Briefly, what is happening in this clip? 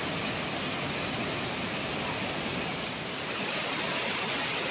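Waterfall and stream water rushing steadily over rocks.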